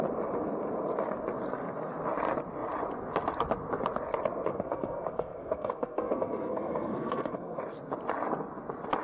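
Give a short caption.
Skateboard wheels rolling fast over a concrete sidewalk: a steady rumble with frequent sharp clacks as the wheels cross the joints between the slabs.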